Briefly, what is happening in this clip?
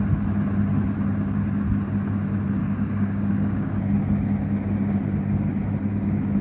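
A steady low hum over a faint even background noise.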